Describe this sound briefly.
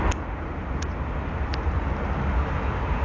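Airbus A380-841's four Rolls-Royce Trent 970 turbofans at take-off thrust during the take-off roll.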